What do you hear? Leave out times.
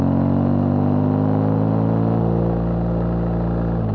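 BMW R1200GS boxer-twin motorcycle engine pulling uphill under steady throttle.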